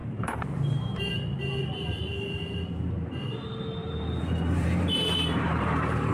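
Road traffic with vehicle horns tooting several times over a steady engine hum, and a few metal clicks right at the start.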